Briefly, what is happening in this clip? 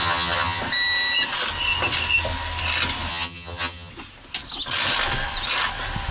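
Ignition key clicking in the lock.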